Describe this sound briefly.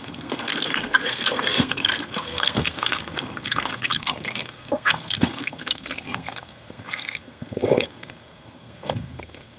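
Close-miked, wet, sticky chewing of chewy rice cakes and potato-starch glass noodles in spicy sauce: dense, irregular mouth clicks and smacks.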